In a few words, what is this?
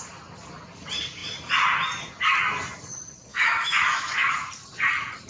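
monkey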